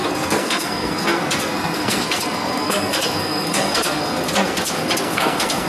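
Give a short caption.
Roll forming machine running, with coated steel sheet feeding through its forming rollers to shape a double cap ridge profile. It makes a steady mechanical clatter with many quick ticks and a thin, high, steady whine.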